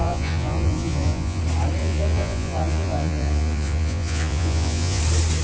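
Steady low hum or rumble with faint voices talking in the background, and a rustling, shuffling noise near the end.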